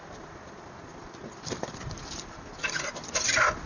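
Soft rustles and small taps of dishware and food being handled, rising in the last second to a few louder scuffs and knocks as a plate is set down on a tray.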